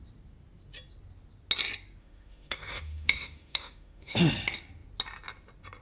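A dog eating treats off a tiled floor: a string of short crunches and clicks as it chews and its teeth and the food knock on the tile, the longest and loudest a little past the middle.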